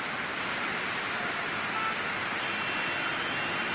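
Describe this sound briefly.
Heavy rain pouring down in a steady, dense hiss.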